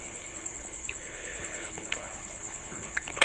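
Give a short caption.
Fingers mixing rice and curry on a steel plate: short wet squishes and scrapes.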